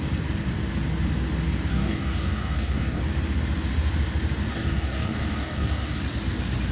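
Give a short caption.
Road traffic: a steady low rumble of cars going by.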